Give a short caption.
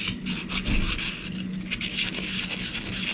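400-grit sandpaper rubbed by hand over a carved wooden spoon in quick, short back-and-forth strokes, working down inside the bowl.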